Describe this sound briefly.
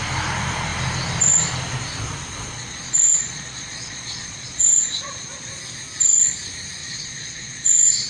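Night insect chorus of crickets: a steady high-pitched trill.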